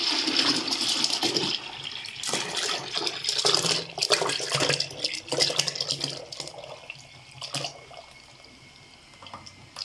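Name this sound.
pouring liquid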